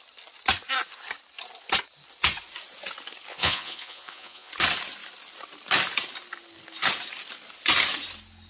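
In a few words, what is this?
knocking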